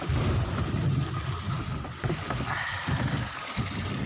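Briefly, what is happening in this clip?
Low, uneven rumble and buffeting of a small fishing boat riding a rough swell in rain, with wind and a few short knocks.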